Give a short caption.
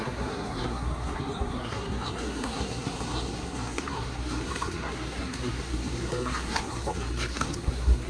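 Outdoor ambience at a flooded roadside drain: steady, uneven low rumble of wind on the microphone.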